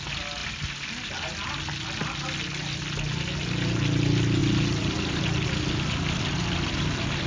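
Hot oil sizzling steadily in a deep-frying pot for ladle fritters. A louder low hum swells and fades between about three and a half and five and a half seconds in.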